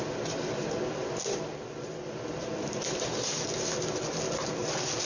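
A small cardboard shipping box being cut open and unpacked by hand: scattered clicks, scrapes and rustles of tape, cardboard and packaging, with one sharper scrape about a second in.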